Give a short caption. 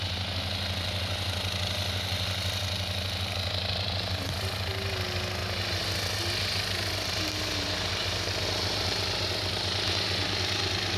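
Propeller engine of a Diamond Katana light aircraft running at low taxi power: a steady, even drone with propeller buzz, swelling slightly as it taxis closer.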